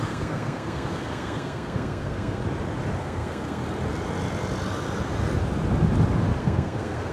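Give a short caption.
Street traffic noise heard from a moving vehicle.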